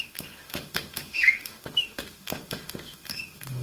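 Marker writing on a glass lightboard: quick irregular ticks and scratches of the tip with a few short, high squeaks.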